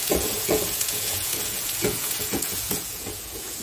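Diced carrots and green beans sizzling in hot oil in a metal kadhai, just added to fried onions. There is a steady hiss, and a few short knocks and scrapes of metal against the pan or plate.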